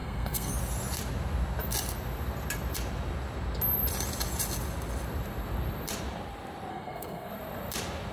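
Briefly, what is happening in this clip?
TIG welder tacking steel bails onto a helmet shell: a steady low hum with about a dozen sharp clicks and snaps scattered through it, and a few short crackling bursts as tacks are laid.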